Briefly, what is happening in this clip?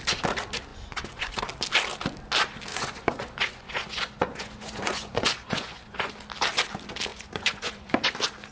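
A long tennis rally on an asphalt court: repeated sharp pops of racket strings hitting the ball and the ball bouncing, with sneakers stepping and scuffing on the pavement.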